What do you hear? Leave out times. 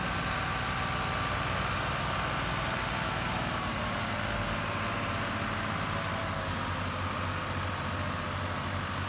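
Ford tractors' diesel engines running steadily under heavy load as one tractor tows the other, which is hauling a loaded fodder trolley, by a chain across soft ground.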